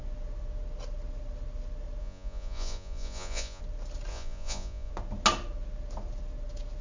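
Freshly fried youtiao (Chinese fried dough sticks) crackling and rustling on a paper towel as they are handled and torn open by hand. Scattered short crunchy snaps, the sharpest a little under five and a half seconds in, over a faint steady hum.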